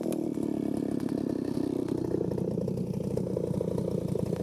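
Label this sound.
outboard motor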